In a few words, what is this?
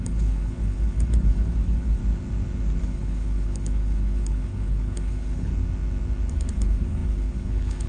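computer mouse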